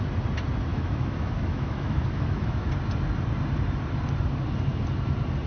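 Flight-deck noise of a Boeing 747-400 on final approach with gear and flaps down: a steady low rumble, with a few faint clicks.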